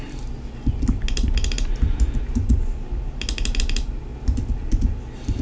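Computer keyboard typing: several short, quick runs of keystrokes with pauses between them, as text is edited.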